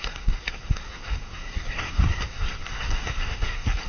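Mountain bike rattling over rough ground: many quick, irregular knocks and thumps from the frame, chain and suspension, over a steady hiss of tyres on dirt and gravel.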